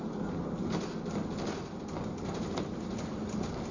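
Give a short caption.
Double-decker bus driving along, heard from inside on the upper deck: a steady low engine and road rumble with a hum, and scattered light clicks.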